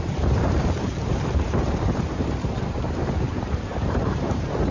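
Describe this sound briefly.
Steady rushing roar of Niagara's Horseshoe Falls, heard from a tour boat on the river close below it. The noise swells and eases in uneven waves.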